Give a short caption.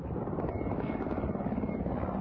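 Military helicopter's rotor chopping steadily overhead in rapid beats.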